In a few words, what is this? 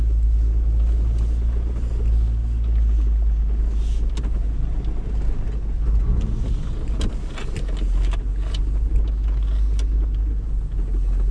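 jeep engine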